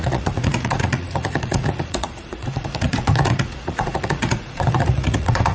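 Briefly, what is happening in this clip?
Typing on a MacBook laptop keyboard: quick runs of key clicks in bursts, with short pauses between them.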